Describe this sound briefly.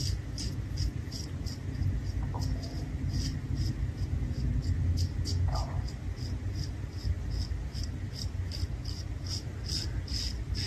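Fine DE5 double-edge safety razor with a Feather blade scraping through lathered two-and-a-half-day stubble.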